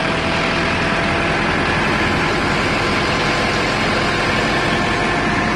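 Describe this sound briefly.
Massey Ferguson 385 tractor's four-cylinder diesel engine running steadily while driving a wheat thresher through its PTO shaft, the thresher's drum and belts running with it. A faint, slowly wavering whine rides over the steady drone.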